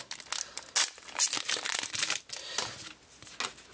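A foil Pokémon booster pack wrapper being torn open and crinkled by hand, with a dense run of crackling rustles that thins out and quietens near the end as the cards are pulled out.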